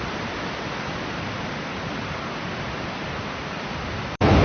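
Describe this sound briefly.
Steady wash of ocean surf on a beach.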